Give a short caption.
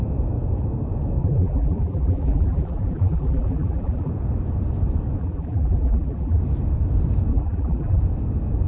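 Steady low rumble of road and engine noise inside a moving car's cabin.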